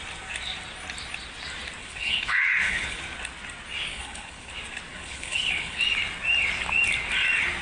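Animal calls: one louder call about two and a half seconds in, then a quick run of short, repeated high calls, about two a second, near the end.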